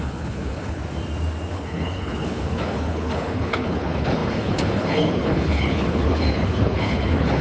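A Tobu Railway train crossing the steel railway bridge. A steady low rumble grows slowly louder, with short, high wheel squeals coming and going in the second half.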